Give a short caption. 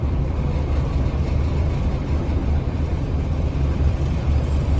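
Scania L94UA articulated city bus heard from inside the passenger cabin: a steady low engine rumble with road noise while driving.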